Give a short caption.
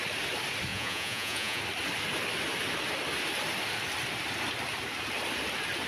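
Wind-driven choppy sea washing in the shallows around moored outrigger boats: a steady, loud rush of waves and wind.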